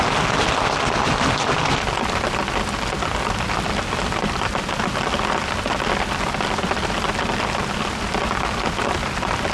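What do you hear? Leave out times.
Heavy rain falling steadily on a tent, a dense patter of drops.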